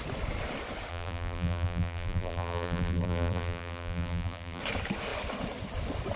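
Muddy pond water splashing and churning as an elephant rolls and bobs in it, with louder splashes about two and a half and four and a half seconds in.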